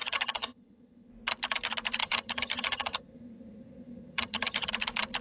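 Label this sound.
keyboard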